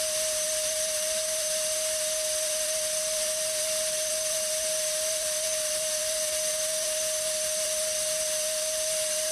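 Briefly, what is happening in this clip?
A steady, unwavering single tone over a hiss, the unexplained sound that the film's roommate searches for.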